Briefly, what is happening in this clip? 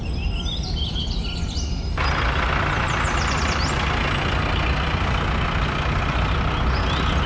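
Birds chirping over a low, steady rural background.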